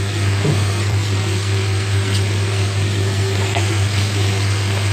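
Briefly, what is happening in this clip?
Khaja pastries deep-frying in hot oil in a kadhai: a steady sizzle of bubbling oil over a steady low hum.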